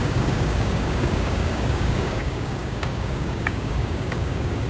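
Steady rushing of a water stream, dropping a little about halfway through, with a few light taps in the second half.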